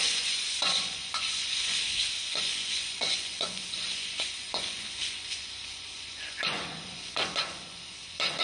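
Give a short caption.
Chicken and greens sizzling in a wok with a steady frying hiss and a few scattered clicks.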